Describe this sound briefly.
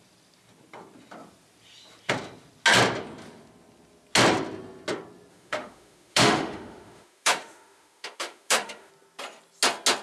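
Hammer blows on a wooden stick held against a 1966 Chevy Biscayne's bent grille bars, driving the riveted-in grille straight in place. The strikes come irregularly, some singly and some in quick runs of several. Many of them leave the grille ringing with a short note.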